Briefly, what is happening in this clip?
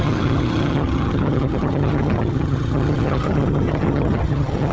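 Steady engine and road noise of a moving motor vehicle, with wind buffeting the microphone as a heavy low rumble.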